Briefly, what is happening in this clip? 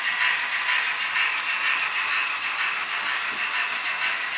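Model railway trains running on the layout: a steady mechanical whirr of small locomotive motors and wheels rolling on the track, with no pauses.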